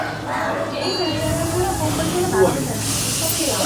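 People's voices talking, with no words made out. A steady hiss comes in about three seconds in.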